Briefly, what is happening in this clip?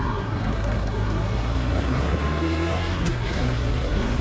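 Honda Super Cub C125's single-cylinder four-stroke engine and exhaust running under way, its pitch rising and falling a few times as the bike speeds up and slows, over steady road and air noise.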